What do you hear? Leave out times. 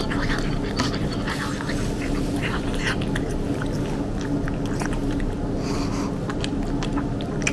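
A cat chewing a salmon-flavoured pet chocolate treat: faint, quick, irregular crunching and biting.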